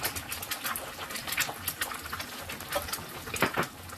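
Eggs frying in hot oil in a nonstick pan: steady sizzling with many sharp, irregular pops and crackles of spattering oil.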